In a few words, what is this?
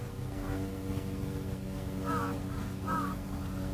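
bird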